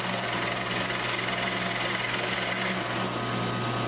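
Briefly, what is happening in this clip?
Drill press running steadily as a 1-inch Forstner bit bores into a hardwood block.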